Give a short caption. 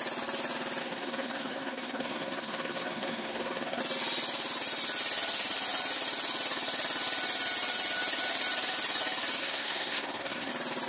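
Engine-driven sawmill circular saw ripping long planks while its engine runs. A harsh high hiss comes with each cut.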